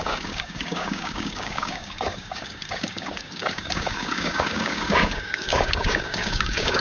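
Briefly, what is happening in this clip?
Water trickling and splashing from a self-closing tap while a dog laps at it, with irregular small clicks and splashes.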